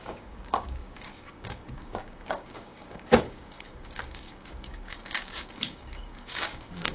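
Plastic wrapper of a Panini Court Kings basketball card pack crinkling and tearing as it is opened by hand, with scattered clicks and one sharp tap about three seconds in.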